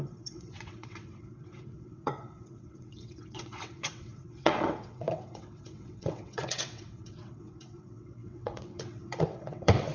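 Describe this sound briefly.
Scattered clinks and knocks of a spoon and containers against a glass measuring jug and a tiled counter as ingredients are added and mixed, over a steady low hum.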